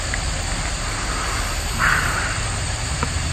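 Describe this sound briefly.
Evening chorus of crickets and other insects, a steady high-pitched trill, over a low rumble.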